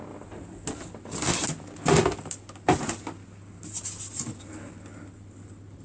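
Woven seagrass storage baskets and their lids being handled: crackly wicker rustles and a few knocks. The loudest is a sharp knock about two seconds in, with smaller knocks shortly after.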